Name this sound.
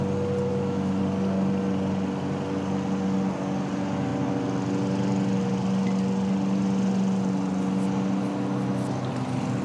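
motor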